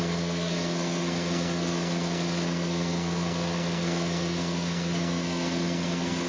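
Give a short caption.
Single-engine Cessna light aircraft's piston engine and propeller droning steadily, heard inside the cabin.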